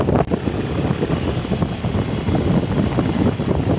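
Riding noise on a moving motorcycle: wind buffeting the microphone in an uneven rumble over the bike's running engine.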